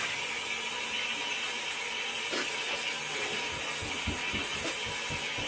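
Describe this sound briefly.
Toilet flushing.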